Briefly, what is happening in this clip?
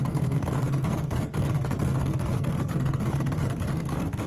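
Supercharged V8 of a vintage front-engine dragster cackling at a steady, loud idle through open exhaust headers.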